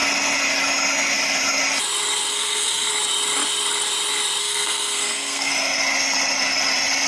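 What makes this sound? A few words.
hand mixer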